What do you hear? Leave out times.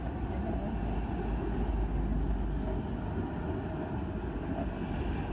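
A tram rolling past at a city tram stop, a steady low rumble.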